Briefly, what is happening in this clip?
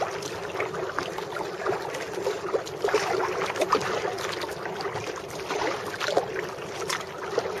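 Kayak paddling on a river: irregular splashes and drips of paddle strokes and water lapping at the hull over a steady hiss of moving water.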